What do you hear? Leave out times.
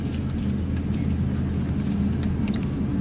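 Steady low rumble inside the cabin of an Airbus A350-900 taxiing, its Rolls-Royce Trent XWB engines at taxi power, with a few faint clicks and rattles in the cabin.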